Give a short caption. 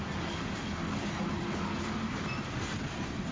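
Loaded coal cars of a freight train rolling past at close range: a steady rumble of steel wheels on rail with clickety-clack over the rail joints.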